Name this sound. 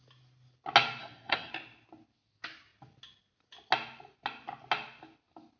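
rolling pin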